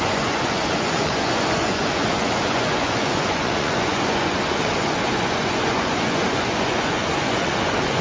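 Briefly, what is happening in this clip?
Waterfall pouring into a river pool: a loud, steady rush of water that does not change.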